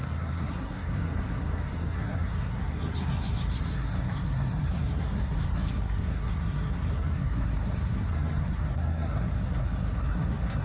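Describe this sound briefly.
2006 Lincoln Mark LT's V8 engine idling, a steady low hum.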